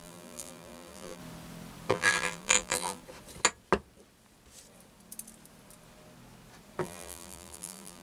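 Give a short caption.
Light metallic clinks and handling of small steel parts as a greased tapered roller bearing on its shaft is fitted into the milling spindle housing.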